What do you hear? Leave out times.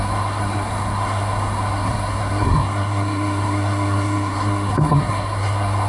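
Steady electric hum of a small vacuum sealer pump motor, with short knocks as glass mason jars and the lid attachment are handled.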